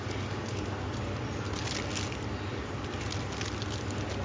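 A damp pad rubbed over the smooth face of a leather strop, spreading liquid green honing compound, with faint squishing and the crinkle of a plastic glove. A steady low hum lies underneath.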